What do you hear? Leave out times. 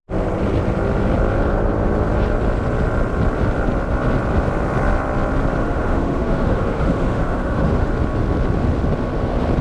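Yamaha MT-15's single-cylinder engine running on the move.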